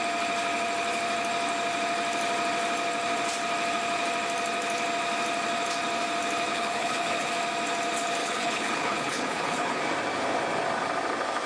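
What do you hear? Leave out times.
Abene VHF-3 milling machine face-milling a steel block with a face mill carrying Seco RPHT 1204 round inserts, taking a 2 mm deep cut at 720 rpm and 600 mm/min with 2.1 kW on the spindle. The cut is a steady, loud grinding hash with a clear ringing tone.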